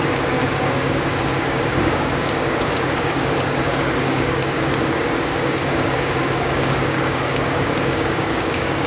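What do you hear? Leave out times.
A steady machine hum and whir, with faint short ticks scattered through it.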